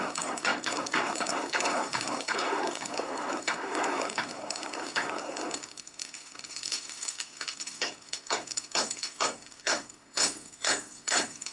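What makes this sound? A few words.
blacksmith hammer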